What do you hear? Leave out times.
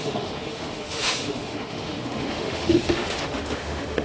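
Water running and splashing during household cleaning, with short swishes now and then.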